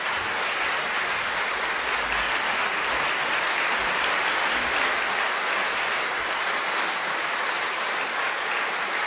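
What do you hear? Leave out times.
Concert audience applauding, a dense and steady ovation.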